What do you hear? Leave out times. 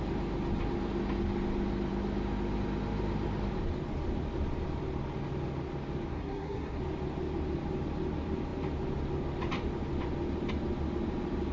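Mercedes-Benz Citaro Facelift LE bus's diesel engine idling steadily, with a few short sharp clicks.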